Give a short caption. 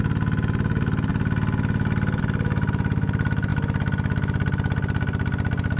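Single-cylinder diesel engine of a Kubota ZT155 two-wheel power tiller running under load as it hauls a loaded trailer through mud. The sound changes abruptly a few times, and in the last part the engine's beat turns into a strong, rapid, even chugging.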